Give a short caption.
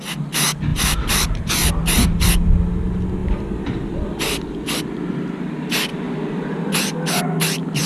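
Aerosol spray-paint can laying on a white base coat for hydro dipping.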